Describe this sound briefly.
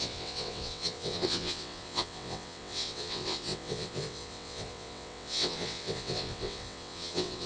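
Typing on a computer keyboard: short runs of quick key clicks separated by pauses, as a few words are typed at a time.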